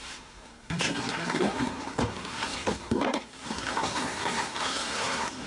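Rustling and scraping of clothing and gear against concrete as people move through a cramped passage, with several sharp knocks; the loudest knock comes a little over one and a half seconds in.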